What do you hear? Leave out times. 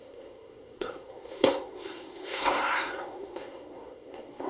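Metal spoon scraping and clinking against a stainless steel bowl and pot as thick curry is ladled across.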